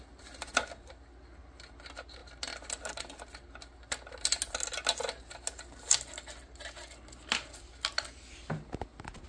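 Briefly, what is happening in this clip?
Irregular clicks, taps and rustles of electrical cables and a screwdriver against an e-bike's frame as the wiring is fished through the frame.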